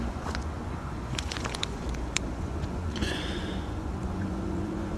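Handling noise from a kraft paper pouch of loose herbal tea: a few light clicks and a brief rustle over a low steady rumble.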